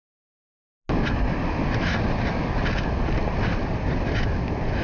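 Wind buffeting the microphone on a moving bicycle, over tyre noise on wet tarmac, starting suddenly about a second in. A short hiss recurs about every three-quarters of a second.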